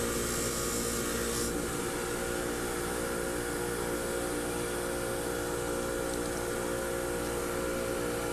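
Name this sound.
bench grinder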